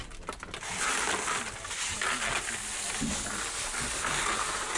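Crushed ice poured from a plastic bucket onto conger eels in a plastic fish box: a continuous gritty rattle of ice pieces that starts about half a second in, after a single knock. The eels are being iced down to keep them cool for market.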